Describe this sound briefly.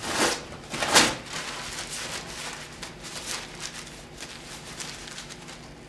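Paper towels pulled from a wall-mounted dispenser.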